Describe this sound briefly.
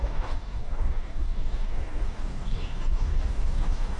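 Wind buffeting the microphone as an uneven low rumble, with a few short bird chirps scattered through it.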